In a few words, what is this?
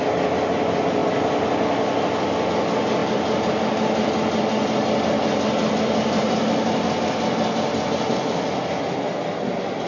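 train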